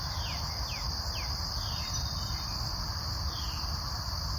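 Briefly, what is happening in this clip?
Morning insect chorus, a steady high-pitched trill.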